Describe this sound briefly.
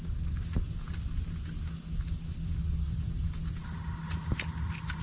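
Steady, high-pitched insect buzzing from the mangroves, with a low rumble beneath and a few faint clicks.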